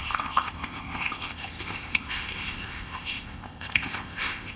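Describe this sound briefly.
A person chewing a mouthful of breakfast burrito, close to the microphone: soft wet mouth sounds with scattered small clicks.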